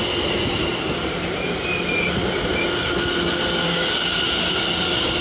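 London Overground electric multiple unit moving away along the platform: a steady rumble of wheels on the rails, with the traction motors giving a few held tones that step in pitch.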